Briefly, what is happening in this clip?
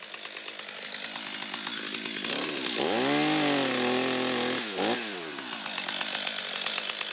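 Stihl MS 250 two-stroke chainsaw cutting small eastern red cedar trees, its engine revving up and down several times under the cut.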